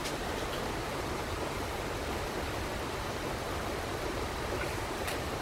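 Steady even hiss throughout, with a couple of faint light clicks as metal hydraulic pump sections are handled on the bench.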